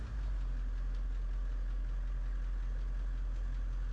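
Humvee's diesel V8 engine running steadily at low revs, heard from inside the cab.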